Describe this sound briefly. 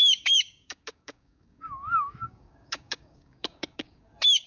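Male Indian ringneck parakeet calling: a rapid string of short rising whistles and chirps.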